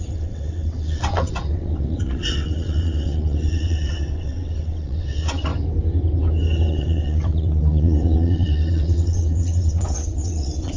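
Steady low hum with birds chirping over it and a few isolated sharp clicks.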